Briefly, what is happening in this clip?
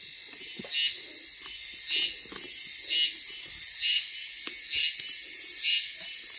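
Insects buzzing in the forest.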